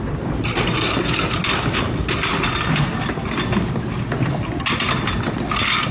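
Rapid rattling clicks, in a run from about a half to two and a half seconds in, then a sharp clack and another short rattle near the end.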